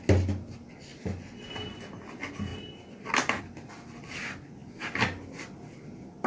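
Cardboard product box being handled and slid open: a couple of light knocks in the first second or so, then several short scraping rubs of cardboard.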